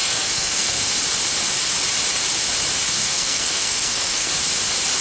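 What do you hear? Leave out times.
Power drill running a cleaning wheel at a steady speed, a continuous hissing whir as it scrubs a small rusty lamp part.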